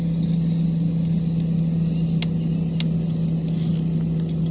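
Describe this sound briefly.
Airliner cabin noise while taxiing.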